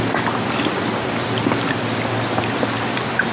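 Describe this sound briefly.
Moving water and paddling around an inflatable canoe on a river, with scattered light knocks and splashes.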